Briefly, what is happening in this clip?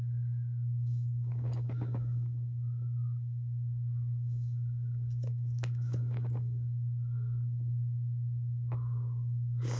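A steady low hum, the loudest thing throughout, with faint rustles and light clicks from a mascara tube and wand being handled.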